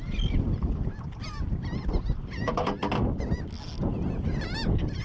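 Seabirds calling around the boat: many short, repeated, rising-and-falling calls, some overlapping, over a steady low rumble of wind and water noise.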